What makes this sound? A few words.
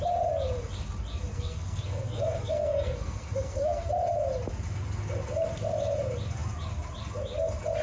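dove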